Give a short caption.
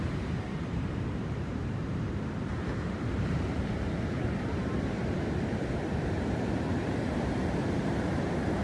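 Ocean surf breaking and washing up on a sandy beach.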